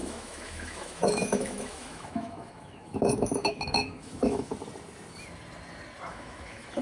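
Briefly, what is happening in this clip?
Peeled garlic cloves dropped by hand into empty glass jars, each landing with a light knock and clink against the glass.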